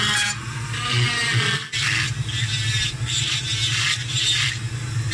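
Dremel rotary tool running, its bit grinding into a wooden carving: a steady motor hum under a scratchy grinding that swells and eases as the bit bites. The sound drops out for an instant about two seconds in.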